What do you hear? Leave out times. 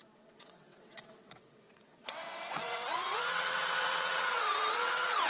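A power drill-driver drives a screw into a Rottefella binding on a roller ski. After a few light clicks.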